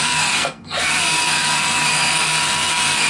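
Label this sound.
cordless drill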